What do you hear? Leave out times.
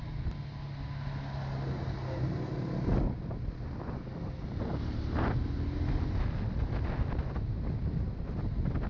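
250 cc single-cylinder dual-sport motorcycle engine running steadily on the move, with wind buffeting the microphone.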